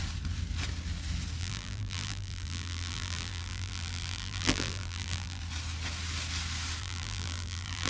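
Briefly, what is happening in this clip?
Sponges soaked with Murphy's Oil Soap and Comet cleanser powder being squeezed and worked by gloved hands: a continuous wet, gritty crackling and fizzing.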